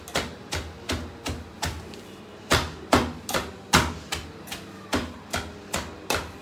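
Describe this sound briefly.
Shallots and green chillies being crushed in a steel vessel.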